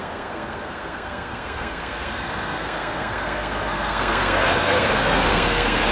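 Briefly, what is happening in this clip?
A car approaching and passing on the road.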